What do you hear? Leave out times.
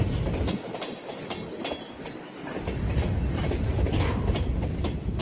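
Iowa Northern freight train cars rolling through a level crossing, wheels clacking steadily over the rail joints.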